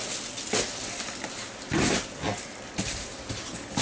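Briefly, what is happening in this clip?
Foil trading-card pack wrappers crinkling and rustling as they are handled, in irregular bursts with scattered sharp crackles and taps.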